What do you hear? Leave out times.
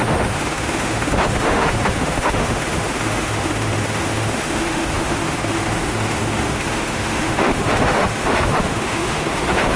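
Sikorsky S-61N helicopter hovering low overhead: loud, steady rotor and turbine engine noise with a constant high whine.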